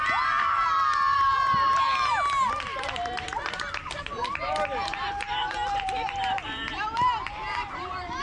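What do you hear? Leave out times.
Crowd at a youth baseball game: many overlapping voices of children and adults shouting and chanting from the sidelines.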